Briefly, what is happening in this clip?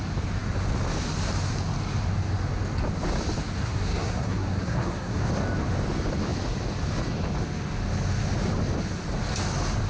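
Wind buffeting the microphone and water rushing and splashing along the hull of a lobster boat running through rough seas, over a steady low drone from the boat.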